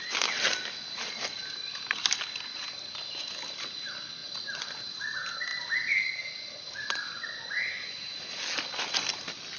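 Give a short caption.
Forest ambience: a steady high insect drone, a bird calling in short runs of quick notes now and then, and brief rustles of feet and hands in dry leaf litter.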